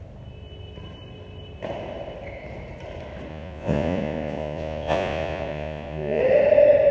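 Badminton rally: three sharp racket strikes on a shuttlecock, spaced a second or two apart, then a drawn-out squeal that rises in pitch and then holds near the end, the loudest sound.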